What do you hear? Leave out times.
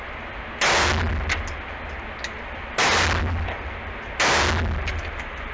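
Semi-automatic pistol fired in slow, deliberate single shots at an indoor range.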